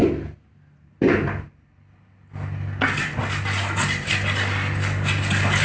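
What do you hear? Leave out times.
A hand trowel working wet concrete in a metal tile mould.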